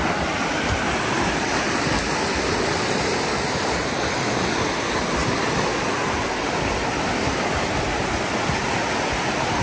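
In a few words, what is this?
rapids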